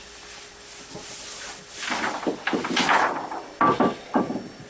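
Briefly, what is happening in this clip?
A toy being handled.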